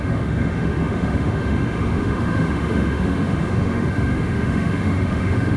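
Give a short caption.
Helicopter turbine and rotor noise heard from inside the cabin during the landing: a steady, loud drone with a constant high-pitched turbine whine above it.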